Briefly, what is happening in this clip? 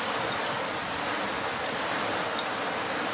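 Heavy rain falling steadily in a thunderstorm downpour.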